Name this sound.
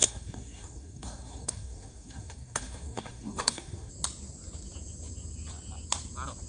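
takraw ball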